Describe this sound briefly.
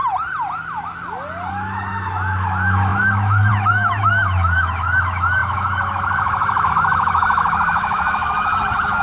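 Several emergency-vehicle sirens sounding together from passing fire trucks and police vehicles.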